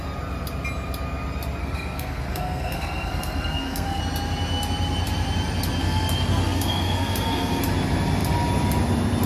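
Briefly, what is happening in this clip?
Passenger train running past close by and moving away: a steady rumble of wheels on rail.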